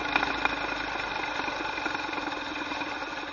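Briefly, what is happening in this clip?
Go-kart's governor-removed Predator 212cc single-cylinder engine, fitted with a Mikuni VM22 carburettor, running under way.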